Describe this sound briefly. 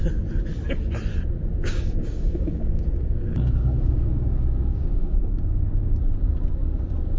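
Inside a moving FlixBus coach: a steady low rumble of engine and road noise.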